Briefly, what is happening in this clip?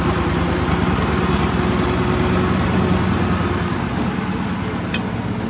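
An engine runs steadily in the background. A broad hoof-trimming blade pares an overgrown donkey hoof on a rubber-covered block, giving a few short scrapes and knocks.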